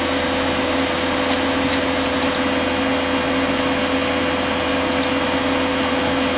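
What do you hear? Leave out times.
Steady hum of a running vintage Macintosh computer, with a few faint mouse-button clicks, mostly in press-and-release pairs, as menu items are chosen in the installer.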